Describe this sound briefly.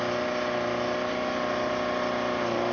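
Bucyrus-Erie 20-H excavator's Detroit Diesel 4-71 two-stroke engine running steadily while the machine digs and swings.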